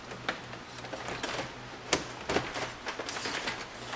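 Scattered light plastic clicks and knocks as a flathead screwdriver pries back the retaining tabs on the radiator fan shroud and the fan is worked upward, over a faint steady hum.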